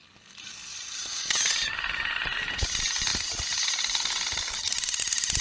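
A small battery-powered toy train motor running with a steady, rattling buzz that builds up about half a second in, with a few knocks of plastic toy engines.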